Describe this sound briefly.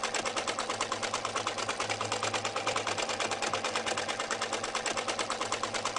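Small toy sewing machine turned by hand at its handwheel.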